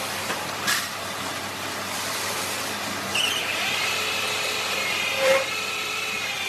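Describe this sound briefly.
Metal lathe running and cutting steel bar stock for a truck wheel stud, with a steady machining noise.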